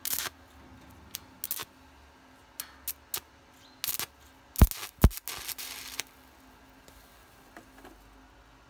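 Stick welding with a small inverter welder: the electrode's arc crackles and spits in irregular bursts, with two loud sharp thumps about four and a half seconds in, and stops about six seconds in.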